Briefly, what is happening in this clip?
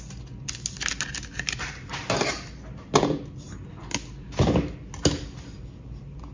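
Hard plastic trading-card holders and clear acrylic display stands being handled and set down: a series of small plastic clicks and knocks with light rustling.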